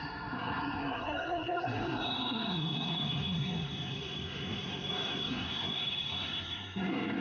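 Voices calling out in an echoing sports hall during a basketball game. About one and a half seconds in, a steady high-pitched buzzer tone starts and holds for roughly four and a half seconds before cutting off.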